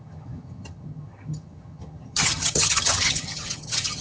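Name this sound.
foil wrapper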